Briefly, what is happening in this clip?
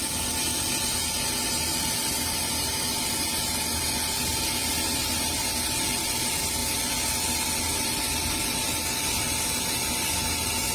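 Laser marking machine running steadily while it frosts a glass mirror: a constant hiss with a faint steady hum underneath.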